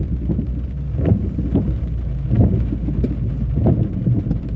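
Car interior noise while driving slowly on a wet road in heavy rain: a steady low engine and road rumble, with irregular short taps and knocks on top.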